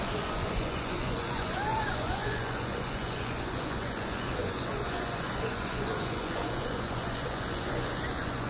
Unnamed Road, Mavrommati, Greece - Night dogs and Jackals
Night sounds: Insects, dogs and distant Jackals